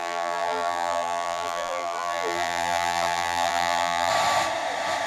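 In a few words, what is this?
hairdryer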